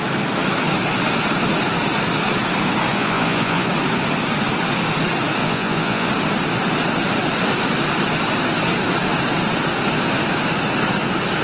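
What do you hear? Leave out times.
Steady rushing of fast tidal rapids and a breaking standing wave, an even roar of white water.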